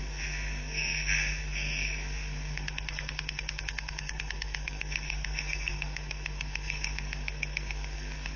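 White stork bill-clattering: a rapid train of wooden-sounding clacks, about ten a second, starting about two and a half seconds in, then slowing and fading out over some five seconds. A few short bird calls come just before it, over a steady electrical hum.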